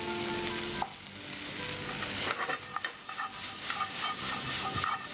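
Chopped vegetables sizzling in a little hot oil as they are stir-fried dry, with no water added. From about halfway in, a spatula scrapes and clinks against the pan in quick strokes over the sizzle.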